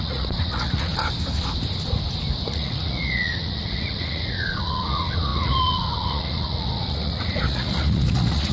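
A run of short calls, each falling in pitch, from about two and a half seconds in to past the middle, over a steady low rumble. Near the end the rumble swells briefly.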